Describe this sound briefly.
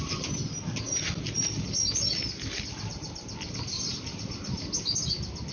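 Small birds chirping.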